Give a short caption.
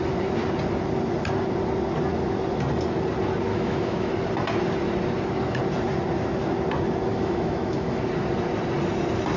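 Belt-driven pottery jigger machine running steadily with a constant hum, as clay bowls are shaped in spinning plaster moulds. Short knocks and clicks now and then as moulds and clay are set down and handled.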